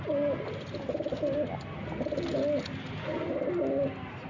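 Domestic pigeons cooing: a run of short coos, about one a second, each stepping between a lower and a higher note.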